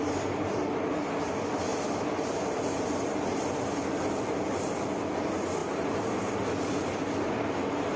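MTR Island Line train running through a tunnel, heard from inside the passenger car as a steady, even noise.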